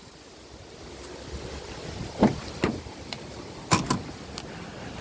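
A few scattered knocks and clicks, about five in the second half, from someone handling things around a car's open driver's door, over a faint steady background.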